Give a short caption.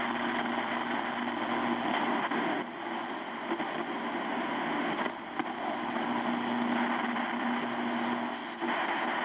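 FM radio static from a Sony SRF-59 pocket radio played through an external speaker, as the tuning dial is turned up the band between stations.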